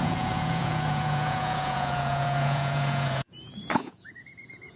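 Tank driving through shallow water: its engine and running gear make a steady drone with a low hum and a faint whine that slowly falls in pitch. The sound cuts off abruptly about three seconds in. Quieter clicks and knocks of plastic toys handled in a basket follow, with a brief warbling high tone.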